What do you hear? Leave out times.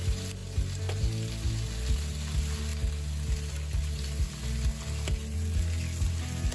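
Miso-marinated pork chops sizzling in a hot non-stick frying pan, a steady hiss of searing, with short clicks and scrapes of metal tongs as the chops are turned.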